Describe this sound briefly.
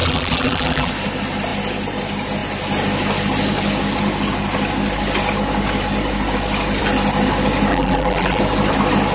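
1952 Ford tractor's four-cylinder engine running steadily at low speed while driving.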